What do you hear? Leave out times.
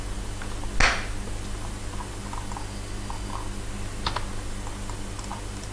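Clicks of a computer keyboard and mouse.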